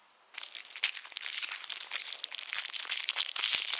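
Snickers bar's plastic wrapper crinkling as it is handled and torn open, starting about half a second in.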